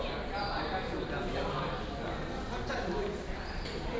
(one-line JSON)
{"title": "新竹客運苗栗總站, Miaoli City - Station hall", "date": "2017-01-18 09:42:00", "description": "Station hall, Many old people", "latitude": "24.57", "longitude": "120.82", "altitude": "59", "timezone": "GMT+1"}